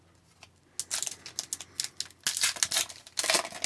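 Wrapper of an Upper Deck Series 2 hockey card pack being torn open and crinkled by hand: a quick run of crackles starting about a second in.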